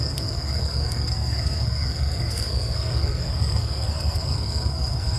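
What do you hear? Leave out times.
Crickets trilling, one steady high-pitched drone.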